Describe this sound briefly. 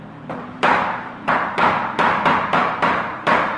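Non-metal hammer with plastic and rubber faces tapping shims into the ends of a door frame's top rail.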